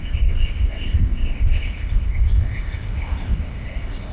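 Outdoor ambience: small birds chirping over a low, uneven rumble.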